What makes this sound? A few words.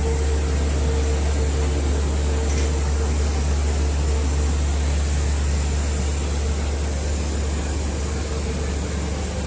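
vehicle engine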